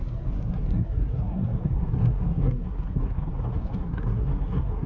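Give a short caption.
Car driving along a snow-covered forest track, heard from inside the cabin.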